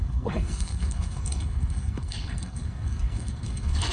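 Low, steady rumble of wind on the microphone, with a man calling "okay" about half a second in.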